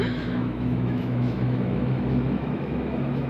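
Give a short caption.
Steady low hum of an idling vehicle engine, holding one even pitch throughout.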